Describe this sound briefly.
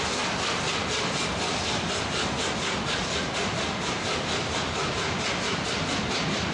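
Peppercorn A1 class three-cylinder steam locomotive No. 60163 Tornado pulling out with its train.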